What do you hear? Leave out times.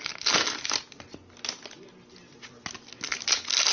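Foil wrappers of 2017-18 Panini Hoops basketball card packs being torn open and crinkled, one pack after another, in repeated bursts of crackling.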